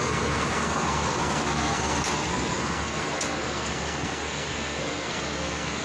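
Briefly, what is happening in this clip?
Condenser fans of a Koppel 20TR air-conditioning condensing unit running: a steady rush of air over a low motor hum.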